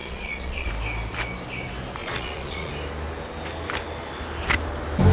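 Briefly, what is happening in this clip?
Fingers working at the foil and wire cage on a sparkling-drink bottle's neck: scattered small clicks and crinkles over a low rumble.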